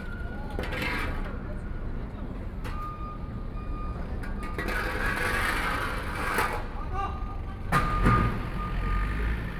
Dianchi Road, Shanghai - in the Street
Walking on the road, Garbage trucks are finishing the sound of garbage, Binaural recording, Zoom H6+ Soundman OKM II